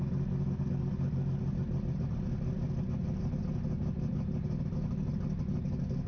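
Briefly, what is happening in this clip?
Superstock pulling tractor's diesel engine idling at a steady pitch, heard close from on board.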